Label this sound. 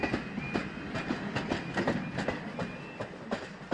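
steam train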